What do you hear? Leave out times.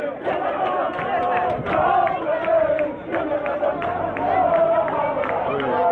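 A marching column of sailors chanting and shouting together, many men's voices holding drawn-out notes.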